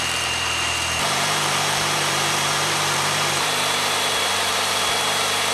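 Corded jigsaw cutting through a thick nylon sheet, its motor running with a steady hum that shifts in pitch about half a second in and again midway.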